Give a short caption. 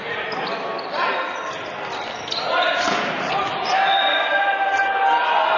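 Volleyball rally in a large echoing gym.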